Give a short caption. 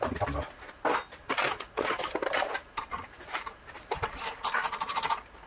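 Hand tools and small metal parts clicking, knocking and clattering on a wooden workbench as a pressure washer pump is worked on by hand.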